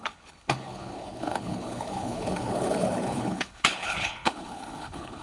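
Skateboard tricks. A sharp knock starts a long scraping grind along a concrete ledge that grows louder. Then a second sharp impact and a brief ringing grind on a metal flat bar end in a landing knock, followed by the urethane wheels rolling on asphalt.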